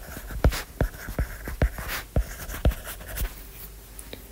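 Stylus handwriting on a tablet screen: a faint run of light, irregular taps and soft scratching as a word is written, thinning out about three seconds in.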